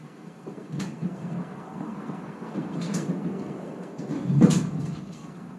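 Scattered clicks and knocks from a rope-and-pulley hoist and a wooden boat on its frame being handled over a trailer, with one heavy thump about four and a half seconds in.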